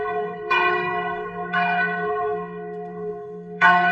Le Bourg, La Hoguette, France - La Hoguette - Église Saint-Barthélemy
La Hoguette (Calvados)
Église Saint-Barthélemy
Volée - Tutti
11 September 2020, 11:30